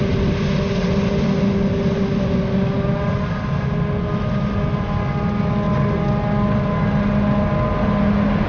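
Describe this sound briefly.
Claas Jaguar 970 self-propelled forage harvester chopping maize, its MAN V12 diesel and cutterhead drum running under load as a steady machine drone with several held tones, growing a little louder as it comes closer.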